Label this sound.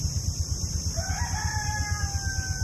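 rooster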